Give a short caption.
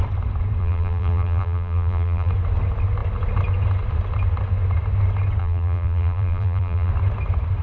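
Off-road vehicle driving slowly over a rough, rutted dirt and gravel track: a steady heavy low rumble of engine, tyres and body.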